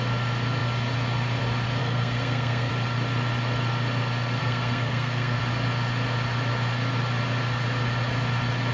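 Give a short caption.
Harbor Freight mini wood lathe switched on with a click.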